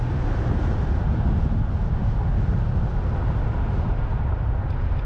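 A car driving along a road: a steady low rumble of wind buffeting the microphone, mixed with road noise.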